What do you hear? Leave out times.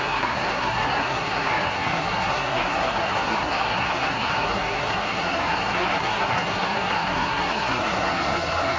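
Fire truck engines idling steadily. Late on the low rumble drops away and a higher hum comes up.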